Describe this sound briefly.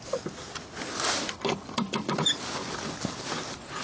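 Scattered metal clicks and knocks as the Aviat WTM 4800 E-band radio is handled and fitted onto the back of the antenna.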